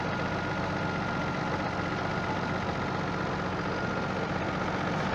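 Freshly rebuilt 2.5L V6 DOHC 24-valve engine of a 2001 Mazda 626 idling steadily just after a cold start, its new crankshaft bearings fitted to cure low oil pressure. A thin steady whine sits over the idle.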